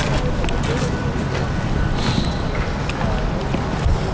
Soundscapes > Urban
20251118 CasaBloc MiaRosalia
Urban Ambience Recording in collab IE Tramunta, Barcelona, Novembre 2025. Using a Zoom H-1 Recorder. In the context of "Iteneraris KM.0" Project.
Ambience, Urban, SoundMap